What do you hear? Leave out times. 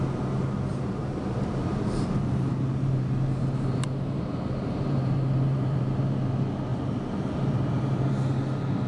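Cessna Conquest's twin turboprop engines and propellers droning steadily in flight, heard from inside the cabin, with a strong deep hum that holds one pitch over a dense rushing noise.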